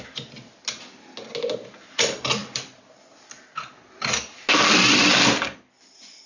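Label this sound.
power tool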